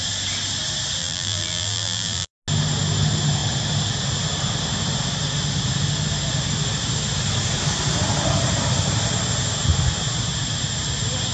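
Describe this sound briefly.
Steady insect chorus, a high, even drone with a few faint short chirps over it.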